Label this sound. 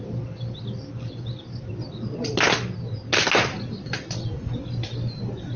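handclaps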